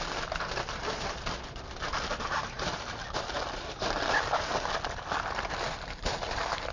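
Heavy aluminum foil crinkling and rustling with many small crackles as gloved hands fold it up over a smoked pork shoulder to wrap it mid-cook.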